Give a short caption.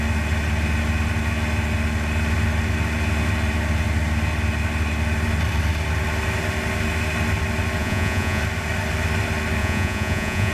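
A light aircraft's piston engine and propeller run steadily at cruise power, a constant loud hum with a stack of steady tones and little change in pitch.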